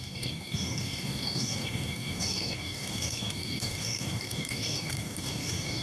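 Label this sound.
forest ambience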